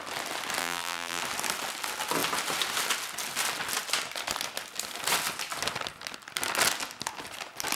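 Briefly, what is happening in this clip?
Plastic candy bag crinkling and rustling as it is torn open and handled.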